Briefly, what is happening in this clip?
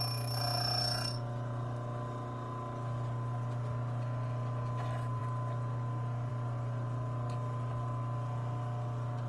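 A Delta electric motor drives the sharpener's grinding wheel, running with a steady hum.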